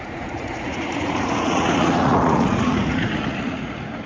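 Steam-hauled train passing: a rushing noise that swells to its loudest about two seconds in, then fades.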